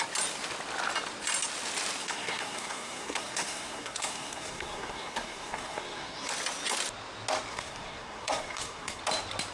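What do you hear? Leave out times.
Tent stakes being hammered into stony riverbed ground.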